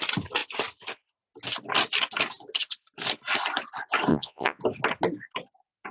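Printed paper sheets rustling and crackling as they are handled and shuffled, in a quick irregular series of crisp rustles that stops shortly before the end, followed by a couple of single clicks.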